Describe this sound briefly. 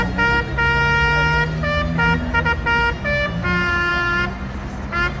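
Car horns honking in long held blasts, several horns of different pitch sounding again and again, over the low rumble of road traffic.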